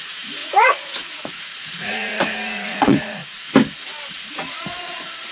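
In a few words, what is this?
sheep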